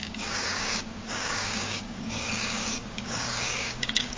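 Aerosol can of marking paint spraying onto a tree trunk in about four short hisses, each under a second, with brief pauses between them.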